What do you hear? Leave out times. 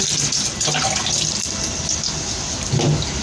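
Water splashing and dripping as it is poured from a plastic dipper over a wet cat and rubbed into its fur by hand.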